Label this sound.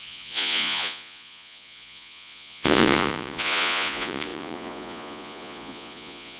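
firework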